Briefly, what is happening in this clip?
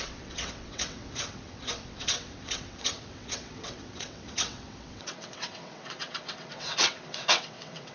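Hobby knife scraping and carving soft cuttlefish bone.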